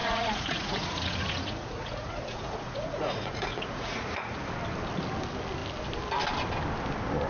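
Chunks of carp sizzling in hot oil in a wok as they are scooped out with a skimmer, with a couple of sharp clicks along the way. Near the end the hiss swells louder as garlic water meets the freshly fried fish.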